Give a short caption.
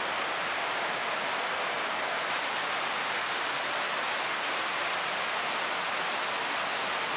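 The Rhine Falls, a large river waterfall, rushing and crashing: a loud, steady wash of white-water noise with no let-up.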